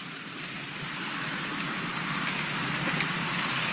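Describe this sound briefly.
Miniature ride-on railway train running past on its track.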